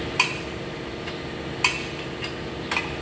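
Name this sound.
hand tools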